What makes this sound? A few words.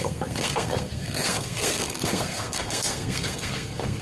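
vehicle engine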